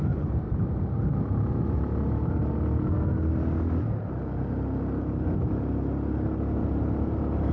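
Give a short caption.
Motorcycle engine running at road speed, heard from the rider's seat with wind noise on the microphone.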